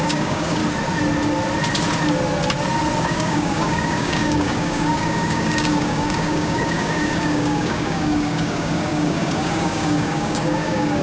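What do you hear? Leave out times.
Weiler S340 grapple skidder running under load as it drags a bundle of logs: a steady, loud machine drone with a whine above it that wavers slightly in pitch.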